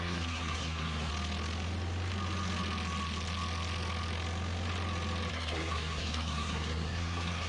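Rayco RG50 stump grinder running steadily while its cutter wheel grinds into a stump: a constant deep engine hum under a rushing noise of chipping wood, with a faint whine that fades in and out.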